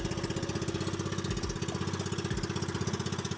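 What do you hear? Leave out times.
Small outrigger boat's engine running steadily under way, a fast even chugging heard from on board.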